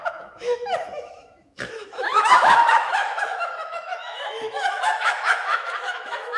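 Several people laughing together: a short first burst, a brief hush about one and a half seconds in, then louder, continuous laughter to the end.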